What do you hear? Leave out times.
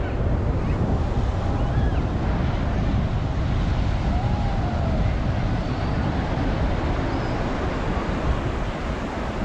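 Ocean surf breaking and washing up on a sandy beach, a steady wash of waves with wind buffeting the microphone. A few faint short calls rise and fall over the noise.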